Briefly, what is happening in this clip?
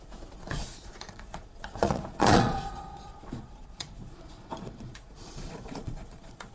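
Hard plastic knocks and clunks from an air fryer's basket drawer and handle being worked by hand.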